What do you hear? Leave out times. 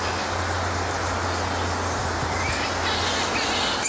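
Outdoor background.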